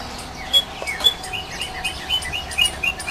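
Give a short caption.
Crows cawing again and again, with other birds calling.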